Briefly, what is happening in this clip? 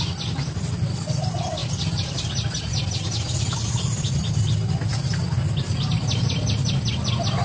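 Birds calling outdoors.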